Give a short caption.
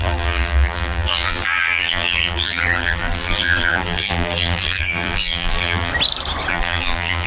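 Several caged domestic canaries chirping and calling, with many short high chirps scattered and overlapping throughout, over a steady low rumble.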